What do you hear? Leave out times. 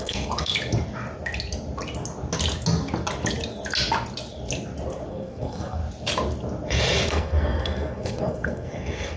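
Water dripping and splashing into a stainless steel bowl as raw turkey necks are lifted out of their soaking water and handled, in irregular small splashes and drips.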